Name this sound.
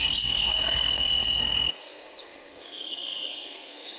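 frog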